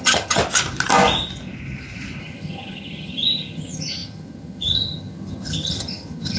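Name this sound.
EVA foam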